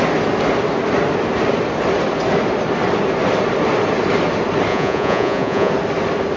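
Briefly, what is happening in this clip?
Manual treadmill belt rolling over its metal rollers under jogging feet.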